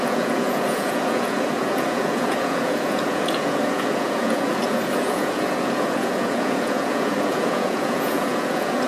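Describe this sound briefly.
A steady, even background noise with a person faintly chewing a large mouthful of bacon cheeseburger, and a few soft clicks.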